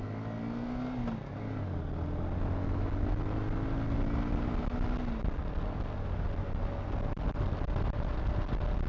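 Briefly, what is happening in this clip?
Honda CBR125R's small single-cylinder four-stroke engine heard on a ride.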